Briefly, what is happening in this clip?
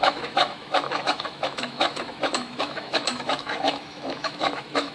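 Wire whisk beating crème pâtissière in a metal saucepan.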